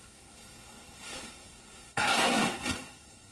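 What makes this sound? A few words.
shovel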